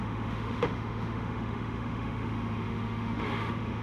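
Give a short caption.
JCB backhoe loader's diesel engine running steadily as the backhoe digs and dumps soil, with occasional sharp clanks and knocks from the bucket and boom.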